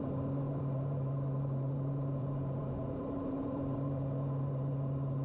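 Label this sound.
turboprop aircraft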